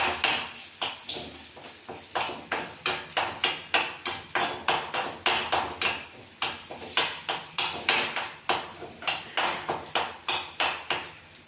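Metal spoon stirring garlic in a small metal kadai, clanking against the pan about three times a second, each clank ringing briefly. The garlic is frying in oil for a tempering.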